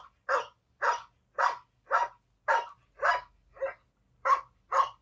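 Recorded dog barks played from a smartphone's speaker by a dog translator app, as its 'translation' of a spoken phrase. It is a regular string of short single barks, about two a second, that stops shortly before the end.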